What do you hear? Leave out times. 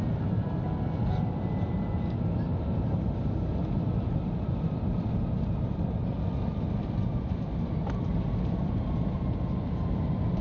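Cabin noise of an Airbus A350-900 rolling out after landing: a loud, steady low rumble from the wheels and its Rolls-Royce Trent XWB engines, heard from inside the cabin, with a faint whine slowly dropping in pitch.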